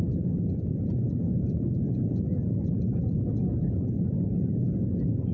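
Steady low rumble of an airliner in cruise heard inside the cabin: engine and airflow noise.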